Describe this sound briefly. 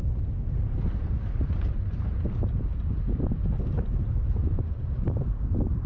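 Wind buffeting the microphone over the low rumble of a boat being towed on its trailer, with frequent short knocks and rattles.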